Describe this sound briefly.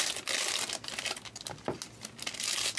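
Foil wrappers of Bowman Chrome trading-card packs being torn open and crinkled by hand, in irregular bursts of crackling with short pauses between.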